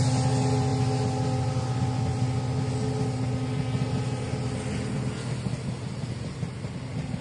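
The diesel locomotive's engine hum fades as it draws away, and a passenger express's coaches roll past with a rumble. Their wheels tick irregularly over the rail joints in the second half.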